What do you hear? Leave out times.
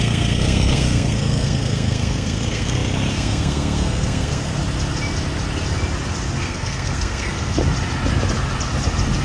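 Roadside outdoor ambience.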